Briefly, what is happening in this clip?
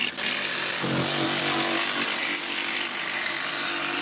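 DeWalt XR cordless jigsaw running steadily as its blade cuts a curve through particleboard.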